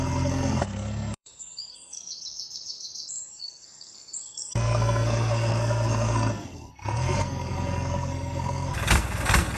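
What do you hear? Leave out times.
Diesel tractor engine sound idling and revving, in segments that change abruptly as if cut together.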